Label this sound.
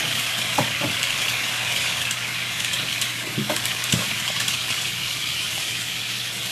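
room tone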